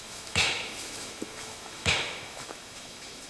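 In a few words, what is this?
hammer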